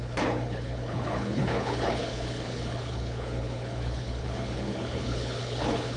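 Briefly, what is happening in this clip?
Dishes and utensils clattering and knocking irregularly at a stainless steel dish station, over a steady low machine hum.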